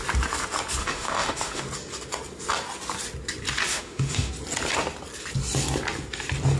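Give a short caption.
Foam ink-blending tool scrubbed and dabbed rapidly over the edges of paper sheets, with paper rustling as the sheets are lifted and moved. There are a couple of brief pauses in the strokes.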